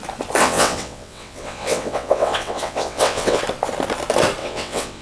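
A clear plastic blister pack and its torn cardboard backing crinkling and crackling in quick, irregular crackles as hands pull the package apart.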